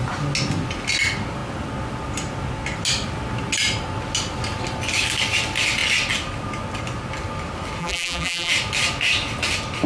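Stainless steel rotary drum grater clinking and knocking on a wooden tabletop as it is handled, then rattling in quick runs of clicks while it is cranked, once around the middle and again near the end.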